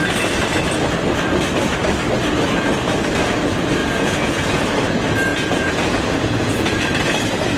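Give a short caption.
Double-stack intermodal container cars of a freight train rolling past at track speed, a steady rumble with the clickety-clack of wheels over rail joints.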